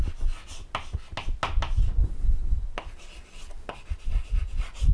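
Chalk writing on a chalkboard: irregular scratches and taps of the chalk as words are written out.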